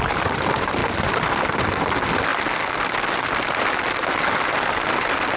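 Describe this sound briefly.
Rain falling on a tent's fabric, heard from inside the tent.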